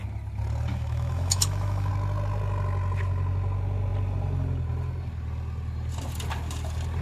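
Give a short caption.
Diesel engines of a JCB 3DX backhoe loader and a Mahindra 575 DI tractor running, with the engine note rising and falling as the loader works.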